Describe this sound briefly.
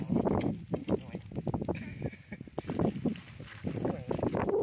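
People talking in Vietnamese almost throughout, with scattered small sharp clicks among the talk.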